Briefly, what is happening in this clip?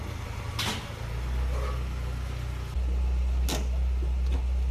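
Car engine idling, heard from inside the cabin, with two sharp clicks along the way.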